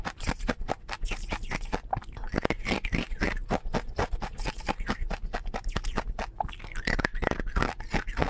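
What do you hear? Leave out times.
Close-miked crunching and chewing of hard chunks of Tartary buckwheat ice: a dense, continuous run of crisp cracks and crunches.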